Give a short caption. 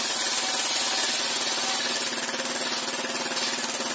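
Engine-driven circular sawmill blade running steadily while planks are ripped lengthwise.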